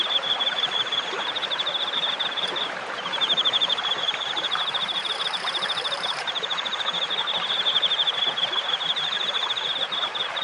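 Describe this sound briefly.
A cricket trilling: a fast, high-pitched pulsed chirp held almost without pause, broken by a few short gaps. Under it runs the steady rush of flowing water from the turning water wheel and the stream.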